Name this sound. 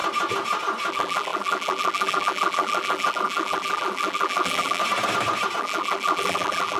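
car starter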